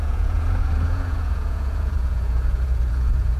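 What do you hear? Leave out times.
Off-road 4x4's engine running steadily through deep snow.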